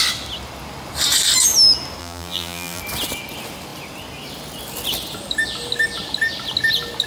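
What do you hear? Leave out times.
Wild birds chirping and calling at a feeder: many short, sharp chirps scattered throughout, with several rapid trilled runs of notes.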